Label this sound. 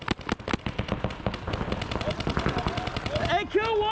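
paintball marker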